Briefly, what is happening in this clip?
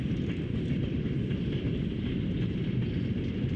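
Preserved British steam locomotive working a goods train.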